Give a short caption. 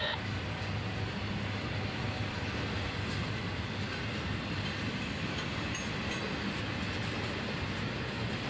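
Autorack freight cars rolling past with a steady rumble of wheels on rail. High-pitched wheel squeals cut in.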